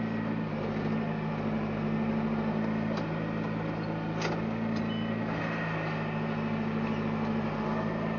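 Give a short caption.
Tractor engine running steadily while towing a rotary hay rake.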